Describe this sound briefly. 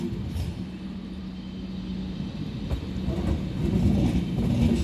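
An electric-hauled passenger train rolling slowly on a curve, its wheels rumbling on the rails with a few short clicks.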